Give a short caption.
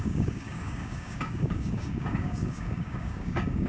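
Wooden-bodied passenger coaches of a steam-hauled train running along the track, heard close up from a carriage window: a steady rumble from the wheels with irregular clicks as they pass over rail joints.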